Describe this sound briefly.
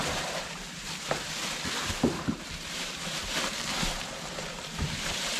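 Gloved hands mixing raw chicken wings in their marinade: a steady rustling with scattered soft knocks.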